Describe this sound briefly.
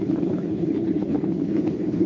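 Boeing 737-800's CFM56-7B turbofan engines and airflow heard inside the cabin during the climb after takeoff, a loud steady drone.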